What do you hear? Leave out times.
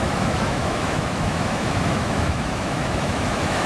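Ocean surf washing onto a beach: a steady, unbroken rush of noise.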